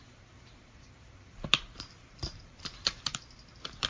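Laptop keyboard typing: irregular keystroke clicks, a few a second, starting about one and a half seconds in.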